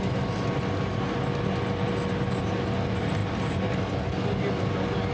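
Airliner cabin noise: a steady engine drone, deepest at the bottom end, with a constant hum running through it.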